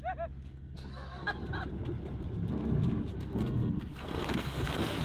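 A few short high yelps, then a jet ski's engine running and a big splash about four and a half seconds in as a person dives into the water.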